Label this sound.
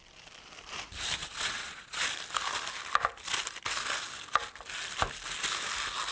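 parchment paper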